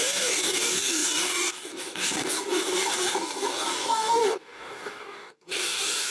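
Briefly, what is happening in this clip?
Corded electric drill in short bursts, driving screws into melamine board. Later it runs longer, boring into the side of a melamine box, its pitch wavering under load.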